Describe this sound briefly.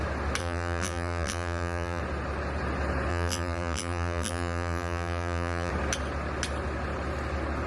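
Wheeled excavator's engine idling steadily with a strong low hum.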